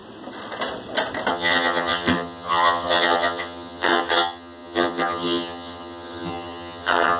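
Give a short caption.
Sheet-metal paper log press clanking and clicking as its metal levers and plates are worked and taken apart to free a pressed log of wet paper, with several louder metal knocks.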